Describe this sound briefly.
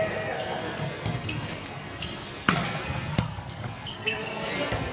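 A volleyball being played in a rally: repeated sharp slaps of hands and forearms on the ball and the ball hitting the wooden court, with players calling out, all echoing in a large sports hall.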